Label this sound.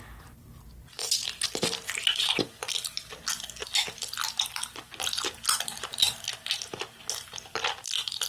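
chewing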